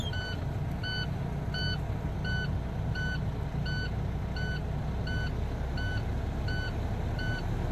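International ProStar's diesel engine idling just after start-up, heard from inside the cab, while a dashboard warning buzzer beeps steadily at about three short beeps every two seconds.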